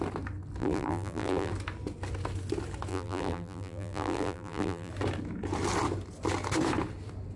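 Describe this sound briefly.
Dry lumps of sand-and-cement mix crumbled and crushed between the fingers over a sheet in a tub. It makes a run of irregular gritty crunches and crackles that come in quick uneven bursts.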